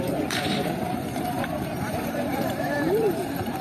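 Distant shouting and calling of men driving a yoked pair of bulls hauling a load across a dirt arena. There is a single sharp crack about half a second in.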